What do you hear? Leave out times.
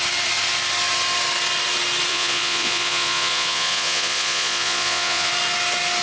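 A small motor running steadily: a constant whine over an even hiss, with no change in speed.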